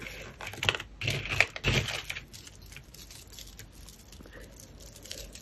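Small metal chains, earrings and glass beads clinking and rustling in a small cardboard box as fingers rummage through them, with a cluster of louder clicks between about one and two seconds in.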